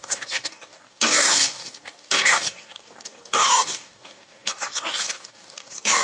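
A spoon stirring and scraping half-cooked chicken in a cooking pot, in short strokes about once a second.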